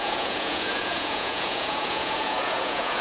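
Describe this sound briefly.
Steady loud rushing din of a bumper-car hall with electric bumper cars driving around, with no distinct bumps or voices standing out.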